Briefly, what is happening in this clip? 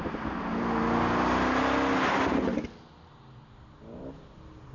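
Audi RS7's twin-turbo 4.0 V8 with an Akrapovič exhaust at full throttle.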